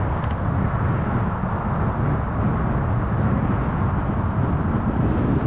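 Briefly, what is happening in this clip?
Steady driving noise of a car moving along a road.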